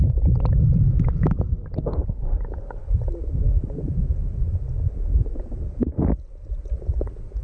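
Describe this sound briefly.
Creek water heard with the microphone under the surface: a muffled low rumble with gurgling, knocks and pops, the higher sounds cut off.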